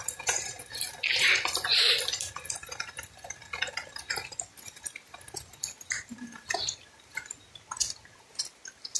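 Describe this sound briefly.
Irregular small wet clicks and drips, like water dripping and squelching on a rain-soaked muddy path.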